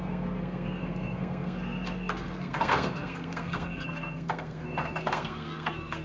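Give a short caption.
Kubota SVL75 compact track loader's diesel engine running steadily under load as it backs up towing a dead tractor.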